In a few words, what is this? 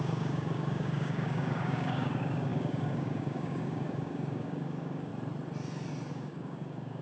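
engine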